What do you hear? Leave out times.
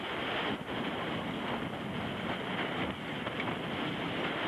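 Wind blasting across the microphone over rushing water and spray as a racing yacht sails hard, a loud, steady roar without a break.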